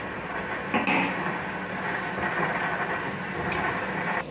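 Mustard seeds and urad dal sizzling faintly in a little hot oil in an aluminium kadai, the tempering stage before the mustard splutters. There is one sharp metallic tick about a second in and a few fainter ticks near the end.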